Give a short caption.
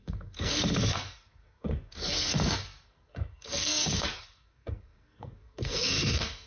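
Cordless drill/driver undoing the bottom-cover screws of a laptop.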